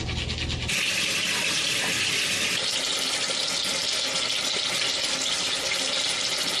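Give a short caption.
Bathroom sink tap running steadily into the basin while a face is washed.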